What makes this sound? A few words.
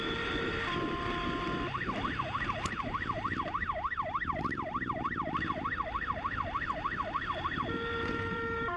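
siren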